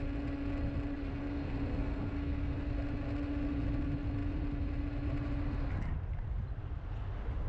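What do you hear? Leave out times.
Wind rushing over an action camera's microphone on a moving bicycle.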